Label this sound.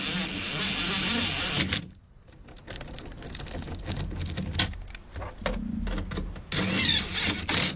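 cordless drill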